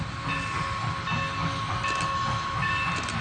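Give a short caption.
Steam train of Norfolk & Western #475, a Baldwin 4-8-0, with wooden passenger cars rolling past: a steady low rumble with a thin high ringing tone and a few sharp clicks.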